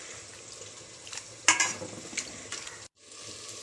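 Steady sizzle of sliced onions frying in oil in a cooking pot, with a few sharp clinks of a utensil against the pot, the loudest a little under two seconds in. The sound cuts out for a moment about three seconds in and the sizzle picks up again.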